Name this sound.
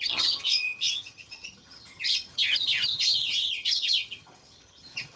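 bird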